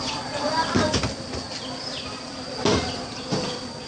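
A steady high-pitched insect drone, broken by two sharp knocks, one about a second in and one near the end, with a fainter knock just after it.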